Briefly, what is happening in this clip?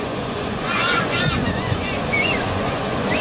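Surf breaking and washing over a rocky lava shore, a steady rush with wind.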